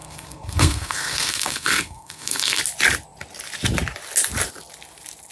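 Hands squeezing and kneading a bowl of glossy slime with foam beads mixed in: squishing, sticky noises in irregular bursts, starting about half a second in.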